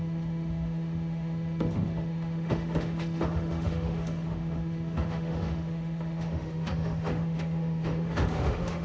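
Curbtender Mini rear-loader garbage truck running with a steady low hum while recyclables and plastic bins clatter and knock as they are dumped into its rear hopper.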